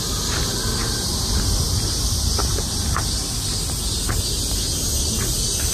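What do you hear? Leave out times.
A steady, high-pitched chorus of insects in the summer trees.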